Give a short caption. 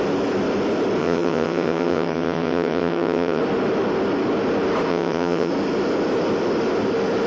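A loud, steady mechanical drone that does not change, with no separate knocks or clicks.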